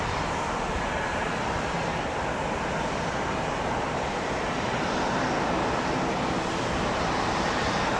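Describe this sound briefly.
Steady, distant roar of an Airbus A330-243's Rolls-Royce Trent 772B turbofans at taxi power as the airliner rolls onto the runway, slowly growing louder.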